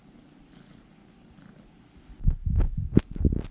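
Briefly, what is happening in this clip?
Russian Blue mix kitten purring, a faint low steady rumble while being stroked.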